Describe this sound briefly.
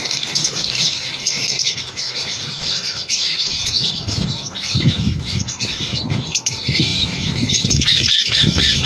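A flock of caged lovebirds chattering with rapid, high-pitched chirps and squeaks throughout.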